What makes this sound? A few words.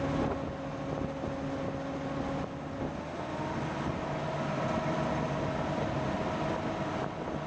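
boat engine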